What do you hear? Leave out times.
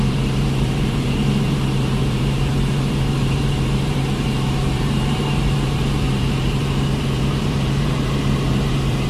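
Helicopter engine and rotor drone heard from inside the cabin in flight: a loud, steady hum with a strong low tone.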